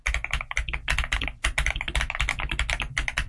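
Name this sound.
mechanical keyboard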